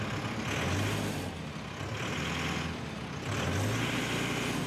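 Mahindra Arjun 605 DI tractor's four-cylinder common-rail (CRDI) diesel engine idling just after being started, swelling slightly louder about a second in and again near four seconds.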